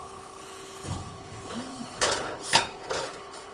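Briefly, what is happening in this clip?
Hydraulic CNC press brake bending an 11-gauge stainless steel channel: a steady hum from the running hydraulic pump, with several loud bursts of noise as the ram cycles through the bends and the sheet is worked against the back gauge, and a few short rising-and-falling hums in between.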